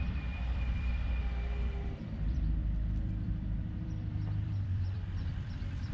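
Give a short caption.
A vehicle engine running with a steady low drone.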